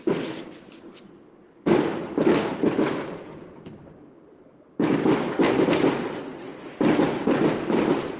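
Aerial fireworks going off: clusters of sudden bangs and crackles, at the start, about two seconds in and again at about five and seven seconds, each dying away over a second or two.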